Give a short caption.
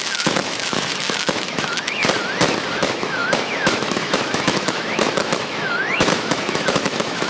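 Fireworks display: a dense, unbroken barrage of sharp bangs and crackling from aerial shells bursting overhead.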